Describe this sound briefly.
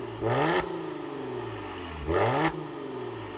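Three short dashboard chimes.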